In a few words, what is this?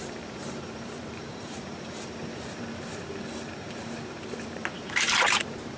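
razor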